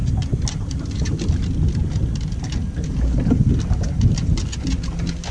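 Small waves lapping and slapping against a fiberglass boat hull in many quick irregular splashes, over a steady low rumble of wind on the microphone.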